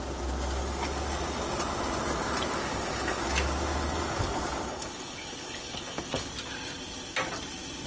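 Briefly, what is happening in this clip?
Water boiling in a stainless steel pot of blanching morning glory greens.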